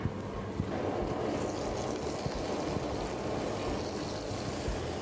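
Olive oil sizzling steadily in hot frying pans on a gas range, growing louder about half a second in.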